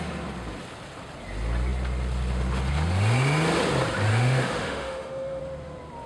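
Off-road SUV's engine revving under load as it crawls up a deep muddy rut. The pitch climbs to a peak about three and a half seconds in, drops, rises again briefly, then settles back.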